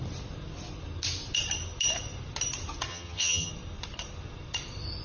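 A metal utensil clinking against a small glass bowl as chopped garlic is scraped out of it into a wok: a quick run of about a dozen sharp, ringing clinks starting about a second in.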